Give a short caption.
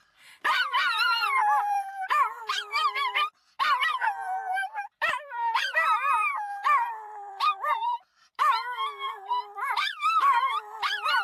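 Small chihuahua–pinscher mix dog howling over and over in wavering, high-pitched howls with short breaks between them, the pitch sliding up and down.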